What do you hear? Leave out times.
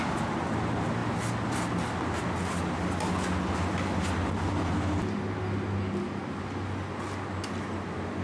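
Tennis balls struck by rackets and bouncing on a clay court: scattered sharp pops.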